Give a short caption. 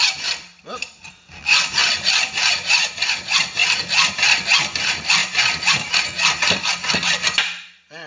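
Hand hacksaw cutting through a thin metal rod clamped in a bench vise.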